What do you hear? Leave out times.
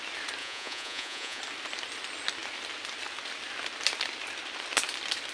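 Forest-floor ambience: a steady hiss with scattered sharp crackles and clicks.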